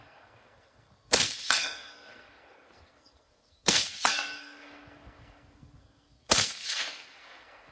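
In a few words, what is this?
gunshot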